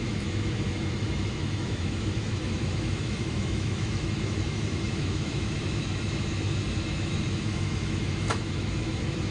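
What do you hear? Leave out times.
Boeing 777-300ER cabin noise on approach, heard from a window seat.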